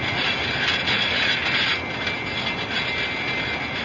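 Factory machinery running steadily, a noisy whir with a constant high whine, swelling slightly for a second or so.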